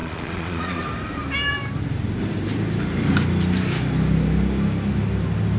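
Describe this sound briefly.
Calico cat meowing for food.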